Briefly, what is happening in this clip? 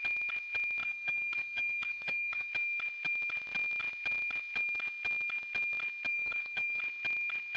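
NOAA 19 weather satellite APT signal, FM-demodulated by an SDR receiver.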